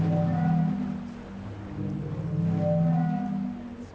Istarska obala, Zadar, Croatia - sea organ